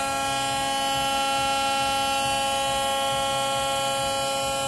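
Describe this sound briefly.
Gildemeister GD 130 CNC lathe running under power: a steady motor whine made of several held tones, shifting slightly in pitch a few times.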